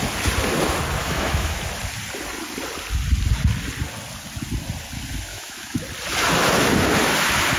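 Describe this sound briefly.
Small sea waves washing against the shore under wind buffeting the microphone as a low rumble.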